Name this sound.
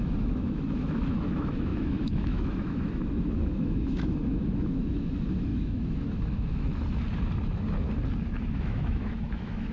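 mountain bike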